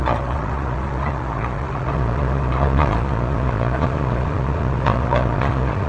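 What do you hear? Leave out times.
A steady low mechanical hum, with a few faint clicks and knocks scattered through it.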